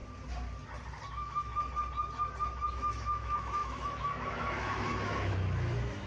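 Caged zebra dove (perkutut) cooing: a quick run of short, evenly spaced notes, about four a second, for some three seconds. Near the end a broad rush of noise swells and fades, louder than the cooing.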